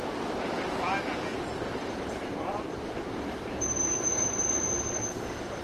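City street noise: a steady low rumble of traffic, growing a little heavier about two-thirds of the way through, with indistinct voices of people chatting nearby.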